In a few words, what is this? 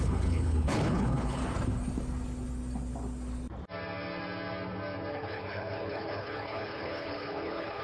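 train horn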